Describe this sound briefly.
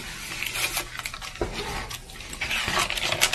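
Soft paper rustling and handling of a large hardcover book's pages.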